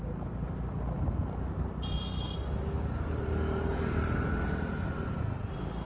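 Road and wind noise with a steady low rumble as a motorcycle with a dead engine rolls along, pushed up to speed by a scooter for a push-start. A brief high-pitched tone sounds about two seconds in.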